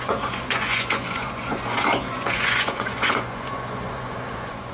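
Scissors cutting through a crisp sheet of dried laver (gim): a run of dry crackling snips for about three and a half seconds, loudest about one and a half seconds in and near the end, over a steady low hum.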